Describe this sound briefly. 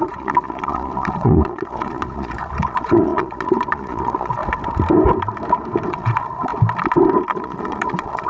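Underwater sound picked up by a swimmer's camera.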